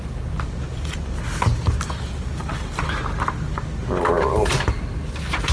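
Hardcover picture book being picked up and opened by hand: a few sharp taps and knocks of the cover and pages, over a steady low hum.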